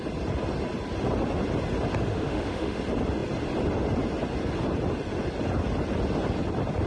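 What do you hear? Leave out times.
Passenger train running along the track, heard from aboard.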